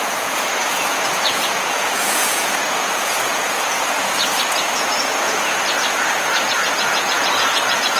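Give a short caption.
Countryside ambience: a steady high-pitched insect drone over a constant hiss.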